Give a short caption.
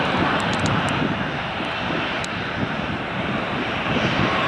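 Jet engines of a Boeing 777-300ER (GE90-115B) as a steady roar while the airliner rolls out on the runway just after landing.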